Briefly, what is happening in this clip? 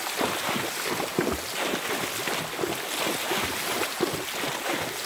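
Horses wading through a shallow river, their hooves splashing in the water in quick, uneven splashes.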